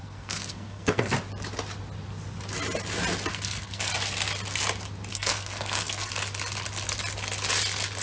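Plastic bird-food packaging crinkling as it is handled and opened by hand, a dense run of crackling, after a few knocks near the start.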